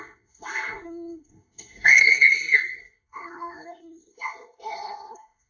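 A young child singing a string of short notes, with a loud, very high-pitched squeal held for under a second about one and a half seconds in.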